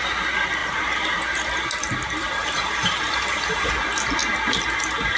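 Water running from a bathroom faucet into a sink, a steady hiss with a few small knocks as a cat moves about in the basin.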